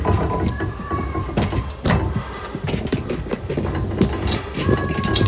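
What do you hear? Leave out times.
Scattered knocks, clicks and rustling from movement and handling in a small wooden space, with a few short faint squeaks.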